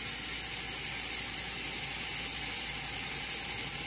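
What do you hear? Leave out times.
Sawmill band saw running with a steady high hiss while sugi (Japanese cedar) beams are ripped on its carriage.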